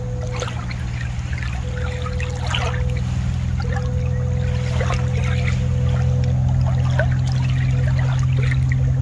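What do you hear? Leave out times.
Small waves lapping and trickling at the lakeshore in irregular little splashes, over a steady low hum.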